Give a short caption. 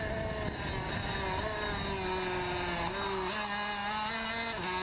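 TM two-stroke racing kart engine at full throttle, heard onboard.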